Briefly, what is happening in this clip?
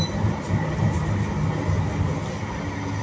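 A Midland Metro T-69 tram running along the line, heard from on board: a steady low rumble of wheels on rail and the car's running gear.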